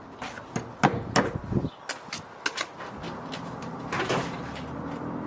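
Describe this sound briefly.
Steel bricklaying trowel scraping and tapping mortar into brick joints, in many sharp clicks and knocks.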